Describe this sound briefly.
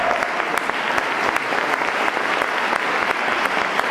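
Audience applauding steadily to welcome a performer onto the stage, a long, even round of clapping.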